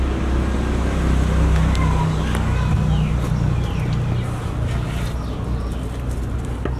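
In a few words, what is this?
vehicle engine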